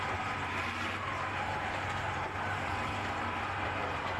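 A tractor engine runs steadily under the din of a crowd shouting.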